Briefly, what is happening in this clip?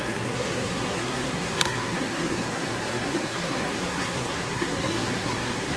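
Cordless drill running steadily at one constant speed with a steady whine, spinning the channel-selector encoder shaft of a Stryker CB radio as a wear test.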